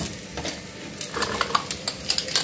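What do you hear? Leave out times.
Aluminium pressure cooker lid being put on the pot and locked: metal clinks and clanks.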